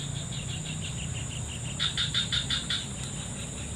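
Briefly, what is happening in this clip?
Dusk chorus of insects and frogs.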